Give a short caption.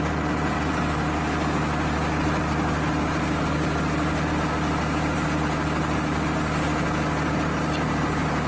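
Three-axle dump truck's diesel engine running steadily.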